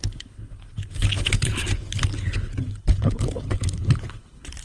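Dry pine cones being picked up and handled in an armful, their woody scales clicking and rattling against each other in a rapid, irregular series, with a low rumble through the middle of it.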